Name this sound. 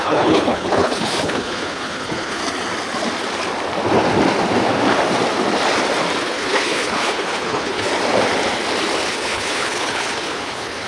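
waves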